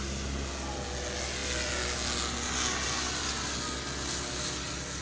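Electric motor and 10-inch propeller of a 3D-printed RC glider in flight, a high whine that swells about halfway through and then eases off, over a steady low rumble.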